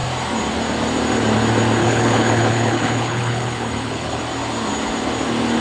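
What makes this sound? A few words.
vacuum cleaner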